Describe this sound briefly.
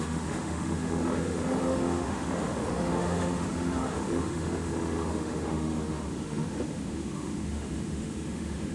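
Harbin Y-12E's turboprop engines and propellers droning, heard inside the cabin as the aircraft taxis on the runway.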